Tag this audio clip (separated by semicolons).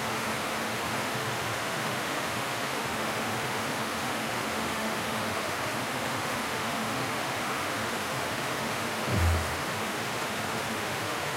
field-recording; nature; rain; summer; weather